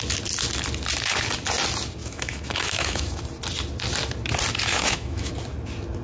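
A Topps trading-card pack wrapper crinkling and tearing as it is ripped open by hand: a dense string of sharp crackles that dies away about four and a half seconds in.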